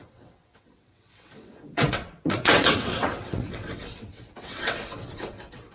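Wooden knocks as a stick of wood is positioned against the overhead wooden framing: two sharp knocks under a second apart, then softer scraping and handling.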